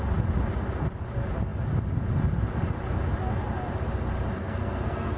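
A loud, steady low rumble.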